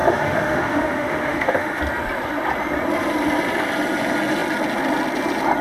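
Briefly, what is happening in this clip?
Underwater pool ambience picked up by a submerged camera during an underwater rugby game: a steady muffled rumble with wavering, moaning hum-like tones that swell and fade, and a few faint clicks.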